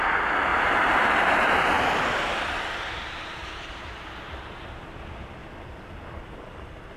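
A car passing on the road, its tyre and engine noise swelling to a peak about a second in, then fading to a steady hiss.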